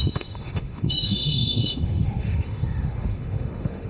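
A referee's whistle blown twice: a short blast at the very start, then a louder, steady blast about a second in that lasts almost a second.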